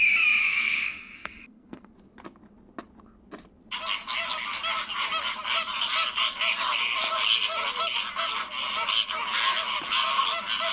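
A loud, drawn-out scream of a bird of prey, falling slowly in pitch, lasting about two seconds. After a few faint clicks, a flock of greater flamingos starts honking and gabbling, many calls overlapping, from about three and a half seconds in.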